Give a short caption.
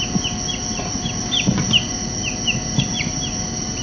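Week-old Brahman chicks peeping: many short chirps that drop in pitch, coming singly and in quick runs, over a steady high-pitched whine.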